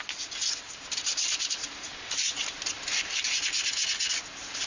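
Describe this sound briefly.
A carved wooden spoon sanded by hand with sandpaper.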